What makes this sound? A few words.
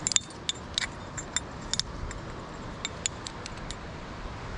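climbing gear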